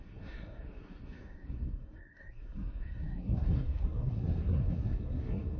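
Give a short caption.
Wind buffeting a GoPro microphone in gusts while a hiker walks on a moorland path, footsteps thudding regularly.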